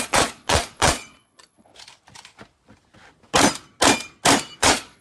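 Benelli M2 SP semi-automatic 12-gauge shotgun firing a rapid string: four shots about a third of a second apart, then after a pause of roughly two seconds five more shots about half a second apart.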